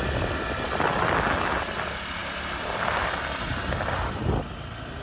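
Wind buffeting the microphone over the low rumble of a motorcycle on the move, with two swells of louder noise about a second and two and a half seconds in.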